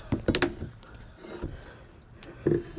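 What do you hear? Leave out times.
Steel pry bars clinking and knocking against wooden deck joists and nails: irregular sharp metallic clinks mixed with duller wooden knocks as old decking is pried apart.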